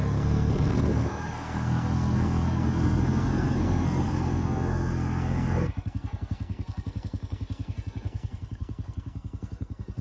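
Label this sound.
engine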